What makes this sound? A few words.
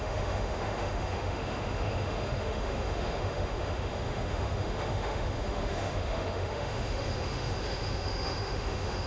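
train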